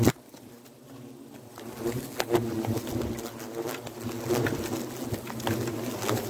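Hornets buzzing close in, a low droning hum that thickens a couple of seconds in as they attack, with a knock at the very start and scattered sharp ticks.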